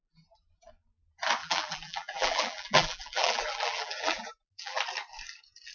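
Paper burger wrapper crinkling and rustling as the burger is handled and unwrapped, in irregular bursts of crackle starting about one and a half seconds in, with one sharp knock about three seconds in.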